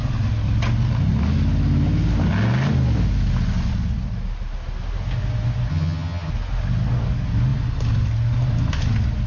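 Off-road 4x4 engine running at low revs, the revs rising and falling as it works, with a couple of sharp knocks, one about half a second in and one near the end.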